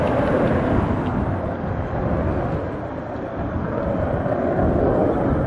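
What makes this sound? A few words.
jet aircraft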